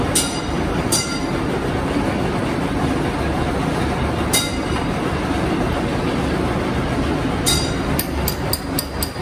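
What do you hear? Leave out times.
Cutter grinder's electric motor and grinding wheel running with a steady hum while a gear-cutting milling cutter is sharpened against the wheel.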